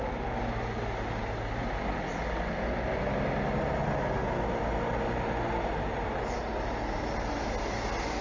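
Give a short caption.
Wheel loader's diesel engine working steadily as it carries a full bucket of sand to a tipper trailer and lifts the bucket, with a truck engine running alongside.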